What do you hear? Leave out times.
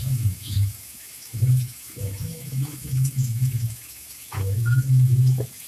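Cut tomatoes frying in hot oil with panch phoron in a kadai: a steady sizzle, with a few faint ticks.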